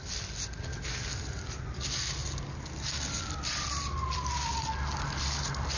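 Footsteps crunching and rustling through dry fallen leaves and brush, over a steady low traffic rumble. About two and a half seconds in, a faint wail falls slowly in pitch for about two seconds.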